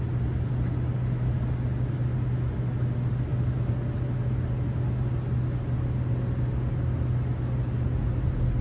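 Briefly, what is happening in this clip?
Cabin noise of a Boeing 787-9 in flight.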